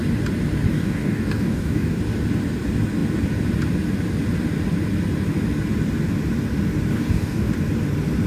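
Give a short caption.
Steady low rumble inside the cabin of a Boeing 737-800 taxiing onto the runway, its CFM56-7B engines at taxi idle.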